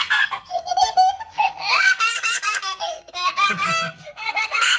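A little girl laughing hard, in repeated high-pitched peals of rapid giggles.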